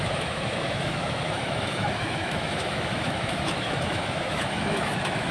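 Steady rumble and rushing noise of a moving vehicle.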